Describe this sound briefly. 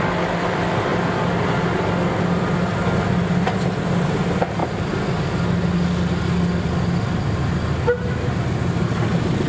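Diesel locomotive's engine running as it approaches slowly.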